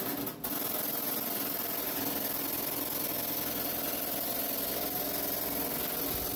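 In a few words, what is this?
power tool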